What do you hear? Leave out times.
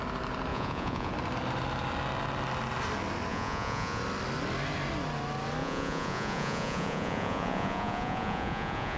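Onboard motorcycle at speed with heavy wind rush on the microphone.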